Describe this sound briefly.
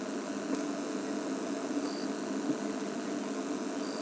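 Safari game-drive vehicle's engine idling steadily, with a few faint, short high-pitched peeps over it.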